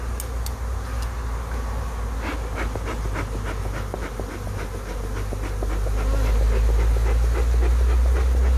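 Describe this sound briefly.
Honeybees buzzing around an open hive.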